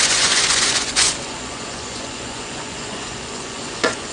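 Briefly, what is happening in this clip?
Large raw shrimp poured from a plastic bag into a pot of boiling water.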